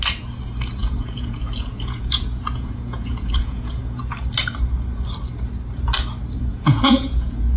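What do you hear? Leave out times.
Close-miked chewing of chicken wings, the meat bitten and eaten off the bone.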